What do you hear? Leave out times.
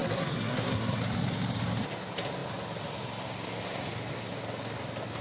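Engine of a remote-control tracked orchard sprayer running steadily as the machine drives along.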